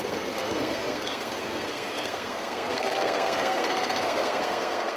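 Steady city traffic noise, growing a little louder about three seconds in, with a faint engine hum over it.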